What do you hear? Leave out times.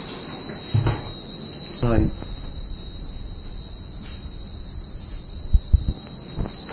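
Aluminium kitchen cabinet drawers and doors being opened and shut, giving a few sharp knocks and clatters.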